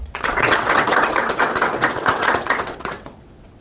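A small seated group applauding an attendee as he is introduced. The clapping starts a moment in, runs for about three seconds and stops well before the end.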